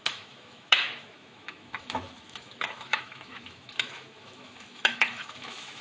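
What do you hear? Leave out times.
Sliced onions frying in hot oil in a kadhai, with a spatula scraping and knocking against the pan.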